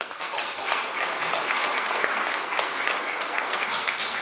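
Audience applause marking the end of a talk. It breaks out suddenly, and many hands clap in a dense, steady patter.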